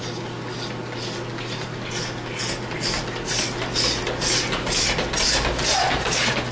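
Running footsteps slapping a hard tiled floor, quick and regular at about three a second, growing louder as the runners approach and stopping about six and a half seconds in. A steady low hum runs underneath.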